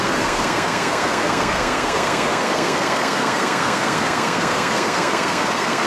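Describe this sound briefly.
River water rushing over rocks in shallow rapids close by, a steady, unbroken wash of flowing water.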